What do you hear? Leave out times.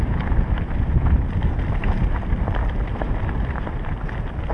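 Wind buffeting the microphone of a bike-mounted camera as a mountain bike descends a rocky trail, with the tyres crunching over loose stones and gravel and many small rattles and clicks from the bike.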